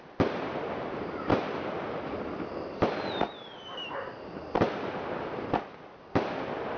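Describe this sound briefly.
Aerial fireworks going off: about a dozen sharp bangs with a steady hiss and crackle between them.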